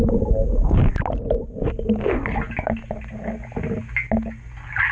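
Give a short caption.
Water sloshing and gurgling around a camera held under the surface, with many short clicks and knocks over a steady low hum.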